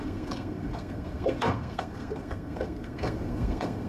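A dozen or so faint, irregularly spaced clicks and ticks over a low room hum. The loudest pair comes about one and a half seconds in.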